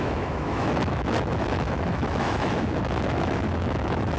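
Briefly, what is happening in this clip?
Intermodal freight train passing at close range: a loud, steady rumble of steel wheels on the rails as trailer flatcars and double-stack container cars roll by, with wind buffeting the microphone.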